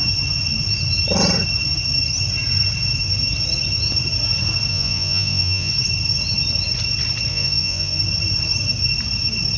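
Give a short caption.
A steady, high-pitched insect chorus over a low rumble.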